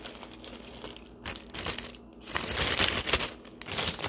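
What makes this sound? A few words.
plastic bag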